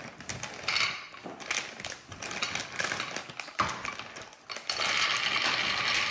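Maltesers poured from a crinkling plastic bag, rattling and bouncing into a ceramic baking dish. Scattered clicks at first, then a dense continuous rattle for the last two seconds or so as the bulk of the bag pours out.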